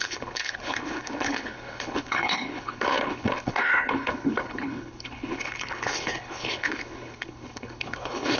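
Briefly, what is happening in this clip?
Metal spoons clicking and scraping on ceramic plates and bowls, with crisp puri shells crunching as they are cracked open and chewed.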